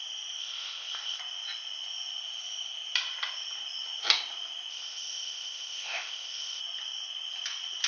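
Scattered light metal clicks and taps as the parts of a partly dismantled Honda Civic Hybrid CVT are handled, the sharpest about halfway through and a quick run of them near the end, over a steady high insect trill.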